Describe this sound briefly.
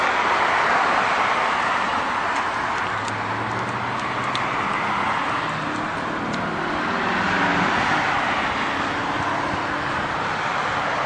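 Steady outdoor road-traffic noise that swells and fades slowly.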